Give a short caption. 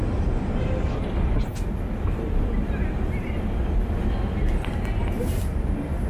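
Steady low rumble of a long Moscow metro escalator running, with the murmur of passengers' voices and a few faint clicks.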